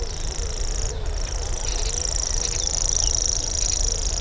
Cliff Ln, Bridlington, UK - grasshopper warbler ... in gannet territory ...
grasshopper warbler ... in gannet territory ... mics in a SASS ... bird calls ... songs from ... gannet ... kittiwake ... carrion crow ... curlew ... blackcap ... linnet ... whitethroat ... goldfinch ... tree sparrow ... wood pigeon ... herring gull ... some background noise ...